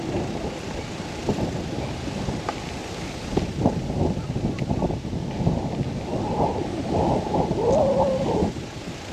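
Wind buffeting the microphone of a camera carried on a moving bicycle, a low rumble with crackles, along with tyre noise on the paved path. It swells louder for a couple of seconds near the end.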